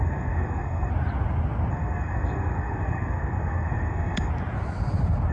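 A 60-degree wedge strikes a golf ball on a short chip shot: one sharp click about four and a half seconds in, over a steady low background rumble.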